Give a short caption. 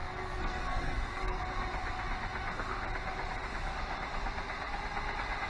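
Passenger train running at speed, heard from inside the carriage by a door window: a steady running rumble.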